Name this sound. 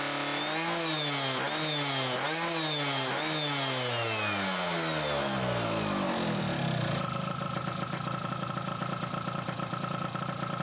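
motorcycle engine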